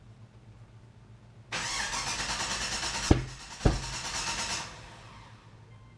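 A cammed LQ9 V8 in a 2006 Pontiac GTO being cranked on the starter for about three seconds, with two heavy thumps from the exhaust partway through, then cutting off without settling into an idle. This is the car's failure to start.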